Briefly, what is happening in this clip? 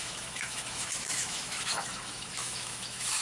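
Paper pages of a colouring book being turned by hand.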